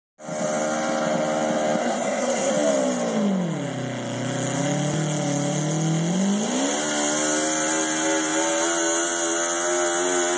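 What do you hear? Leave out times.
Cub Cadet garden pulling tractor's engine running flat out while dragging a weight-transfer sled.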